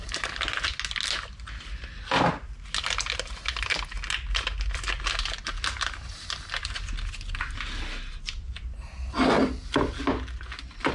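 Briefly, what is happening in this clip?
Continuous light rustling and small clicks from hands handling parts.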